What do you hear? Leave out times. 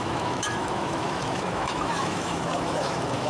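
Roti frying on a hot griddle: a steady sizzle, broken by three sharp clicks.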